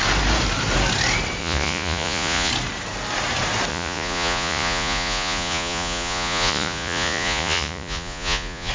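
Long-tail boat engines running, a steady rumble with the pitch of one engine rising and falling twice as it is throttled.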